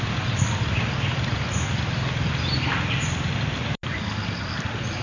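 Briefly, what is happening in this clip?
Outdoor ambience: a steady background hiss and low hum.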